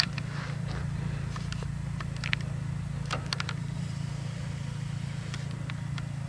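Toyota Tacoma pickup's engine running steadily as a low hum, with a few faint scattered clicks.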